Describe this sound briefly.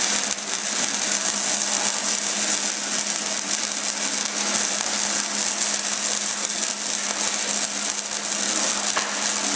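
Arc welding on a steel 55-gallon drum: a steady crackle and sizzle over a low hum.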